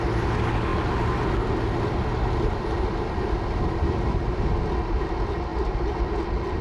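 Steady, loud rush of wind over the microphone mixed with tyre noise from a road bike riding fast on asphalt. A low steady hum underneath stops about two and a half seconds in.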